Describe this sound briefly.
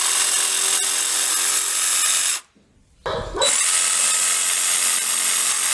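Electric jigsaw cutting through red cedar: the motor runs steadily with the blade sawing the wood.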